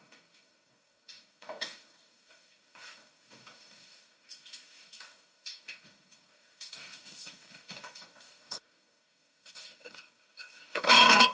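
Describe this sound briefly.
Scattered light knocks, clicks and rustles of objects being handled.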